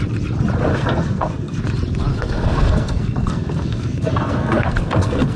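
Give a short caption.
Wind buffeting the microphone and water slapping against the hull of a small aluminium boat, with scattered short knocks and clicks.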